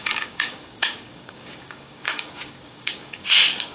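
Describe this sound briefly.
Sig Sauer SP2022 9mm pistol being worked by hand after reassembly.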